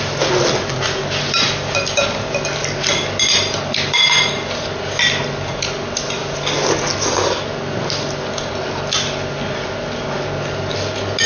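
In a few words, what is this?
cutlery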